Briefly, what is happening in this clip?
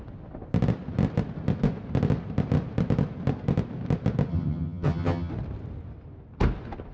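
Aerial firework shells bursting in a professional display.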